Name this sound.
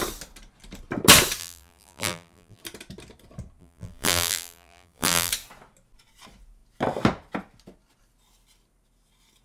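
nail gun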